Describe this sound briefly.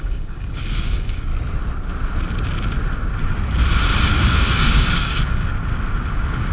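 Wind rushing over the microphone of a paraglider pilot's action camera in flight. A steady low rumble is joined in long stretches by a higher tone that comes and goes.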